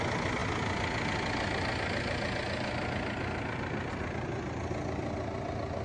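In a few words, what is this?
tractor engine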